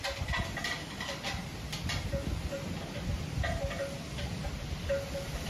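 Wind chimes tinkling with short, irregular strikes as the breeze moves them, over a low rumble of wind on the microphone.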